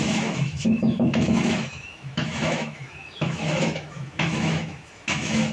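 Chalk scraping on a blackboard as lines are drawn down it: about six separate strokes, each under a second long, with short pauses between.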